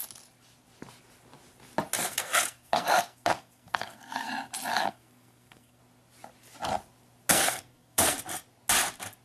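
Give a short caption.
Repeated sharp blows of a metal tool stabbing into a plastic VHS head-cleaner cassette, cracking and breaking its shell.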